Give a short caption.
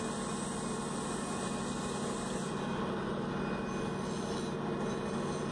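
Steady, loud machinery drone with a constant low hum, unbroken throughout.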